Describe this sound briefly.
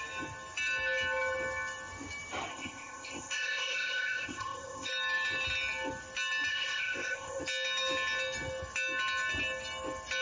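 Mason Bogie 0-6-4T steam locomotive heard from the cab.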